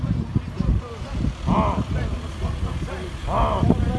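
A group of men outdoors calling out loudly about every two seconds, over a dense, rough low rumble, recorded on a phone.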